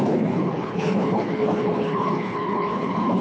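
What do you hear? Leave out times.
Running noise inside a JR Kyushu 303 series electric train's motor car.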